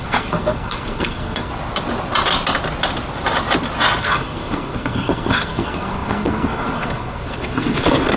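Scattered irregular clicks and light knocks as a new BMW E46 M3 taillight housing is worked into place and its mounting fasteners are tightened from inside the trunk. The loudest knock comes near the end.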